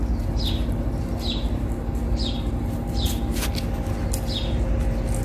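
A small bird chirping, a short falling chirp repeated about once a second, over a steady low hum.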